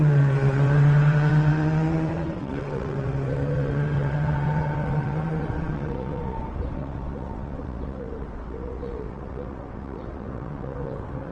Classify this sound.
Soundscapes > Urban